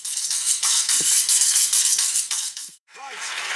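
Studio audience applauding, a dense stream of claps that cuts off abruptly about three seconds in and resumes a moment later under a man's voice.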